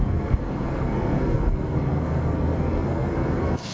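Steady low rumble of a car driving in traffic, heard from inside the cabin; it cuts off abruptly near the end.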